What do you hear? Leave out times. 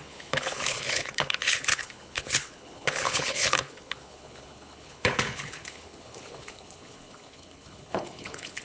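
A wooden spoon stirring chicken soup in a metal pot, with scattered knocks and clatters of the spoon and pot.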